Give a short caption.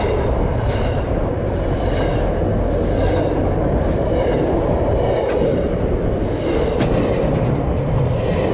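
Pacific National freight train's wagons rolling directly overhead on the rails: a loud, steady rumble with the wheels clacking over the track in a regular beat.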